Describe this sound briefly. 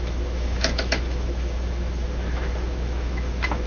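Light clicking and tapping of an amplifier board and its parts being handled and set into a record player cabinet.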